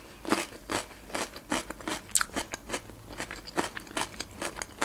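Close-miked chewing of fresh cucumber: a steady run of crisp crunches, about three a second.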